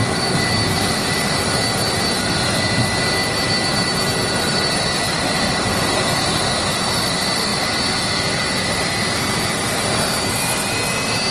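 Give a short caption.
Boeing 757's Rolls-Royce RB211-535 turbofan running steadily on a ground engine run: an even jet roar under several steady high-pitched whines.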